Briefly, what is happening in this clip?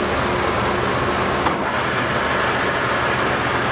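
Steady machine-shop noise: an enclosed industrial lathe machining crankshafts, with cutting coolant spraying inside its guard, over the constant hum of other machinery.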